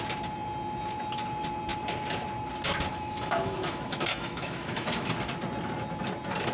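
Scattered metallic clicks and knocks of a space station hatch being handled and unlatched by hand, the loudest knock about two and a half seconds in, over a steady hum.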